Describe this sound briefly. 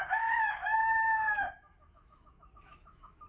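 A rooster crowing.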